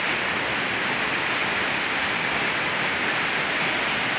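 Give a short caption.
Mountain river rushing and splashing over boulders in whitewater cascades, a steady, loud wash of water noise.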